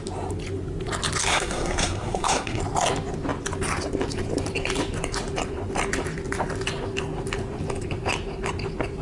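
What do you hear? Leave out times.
Close-miked mouth sounds of a man biting and chewing luchi (puffed fried bread) dipped in dal and mutton curry: a steady run of small crackly clicks.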